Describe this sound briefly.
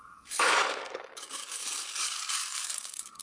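A steel trowel scraping and scooping crushed-stone gravel, the stones rattling and clinking.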